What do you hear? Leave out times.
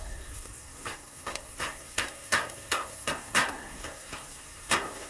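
Ground beef sizzling steadily on a Blackstone flat-top griddle while a large metal spatula chops and scrapes it. The blade strikes the steel cooktop in clusters of sharp, briefly ringing clacks.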